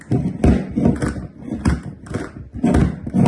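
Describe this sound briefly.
GAN Megaminx's plastic pieces clicking and clacking as its faces are turned rapidly with one hand, in quick irregular runs of turns with a few sharper knocks.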